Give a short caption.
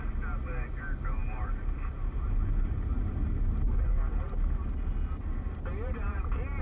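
President Lincoln II+ CB/10-metre transceiver playing band noise and static through its speaker while tuned across the 27 MHz band in sideband mode.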